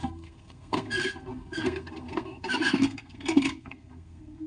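Aluminium pressure cooker and its lid clattering as the lid is fitted and closed: about four short metal clanks and scrapes.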